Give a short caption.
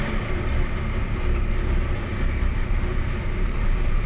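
ATV engine running steadily while riding, a constant engine note over a low rumble.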